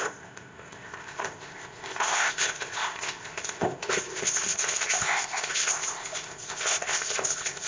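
Pocky snack packaging crinkling and crackling as it is opened by hand: a few scattered clicks, then dense, busy crackling from about two seconds in.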